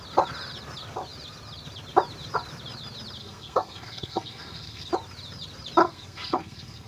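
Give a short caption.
Chicks peeping nonstop in a stream of high-pitched cheeps, while the mother hen gives short, sharp clucks as she scratches for food among them.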